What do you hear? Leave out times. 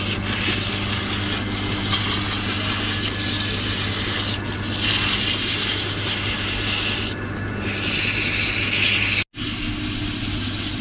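Dar wood being shaved and smoothed: a loud, steady hissing scrape of tool or abrasive on the wood.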